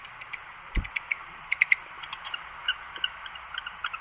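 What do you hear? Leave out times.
Penguin colony calling.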